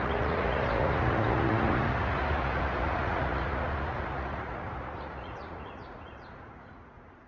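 Outdoor ambience: a steady rush of background noise with a low engine-like hum that stops about one and a half seconds in, and a few bird chirps, all fading out gradually toward the end.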